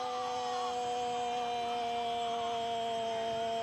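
A football commentator's long held goal shout: one unbroken, loud vowel on a steady pitch that sags slightly, cut off abruptly near the end.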